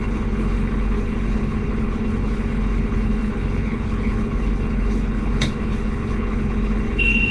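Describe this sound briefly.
Class 840 RegioSpider diesel railcar running along the line, a steady engine drone mixed with wheel and rail rumble.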